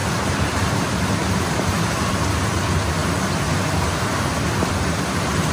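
Steady rush of a small waterfall pouring into a pool, an even hiss of falling and churning water.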